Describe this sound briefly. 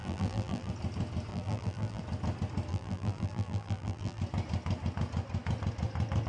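1974 Honda CL450 Scrambler's parallel-twin engine running on its first start in 30 years.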